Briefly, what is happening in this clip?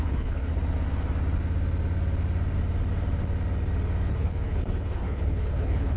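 Harley-Davidson Road Glide's Milwaukee-Eight 107 V-twin running at low road speed in slow traffic, a steady deep rumble heard from the rider's seat.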